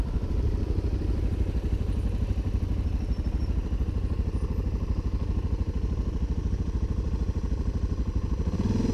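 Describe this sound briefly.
Suzuki DR650's single-cylinder engine running as the motorcycle rides down a paved road, over a steady low rumble.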